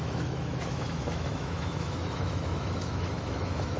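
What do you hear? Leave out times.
ATV engine running under way, its pitch rising and falling with the throttle, with wind buffeting the microphone.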